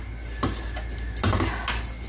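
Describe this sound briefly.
Metal ladle stirring a stainless steel stockpot of boiling soup, with sharp clinks and scrapes against the pot.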